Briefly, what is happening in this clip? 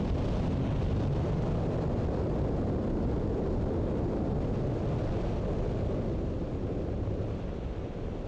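Honda CBR600 motorcycle at road speed: heavy wind rush over the microphone with the inline-four engine running underneath.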